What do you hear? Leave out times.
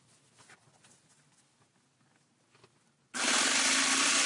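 Baby Lock Imagine serger running at speed, stitching a three-thread rolled edge along fabric.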